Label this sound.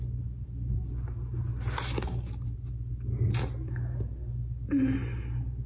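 paper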